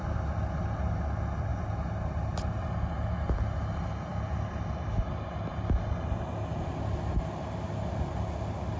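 New Holland TX66 combine harvester running as it threshes wheat: a steady drone of engine and threshing machinery. A few brief low thumps break in about three and a half, five and a half and seven seconds in.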